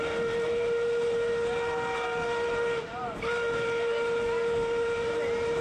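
Steam locomotive whistle, most likely K-27 2-8-2 #463's, blowing two long steady blasts with a short break between them.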